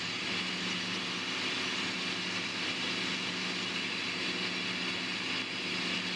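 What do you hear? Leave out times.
Underground down-the-hole drill rig running and drilling into rock, a loud steady machine noise.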